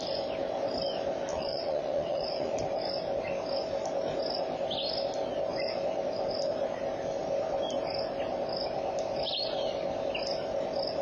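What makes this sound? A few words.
insects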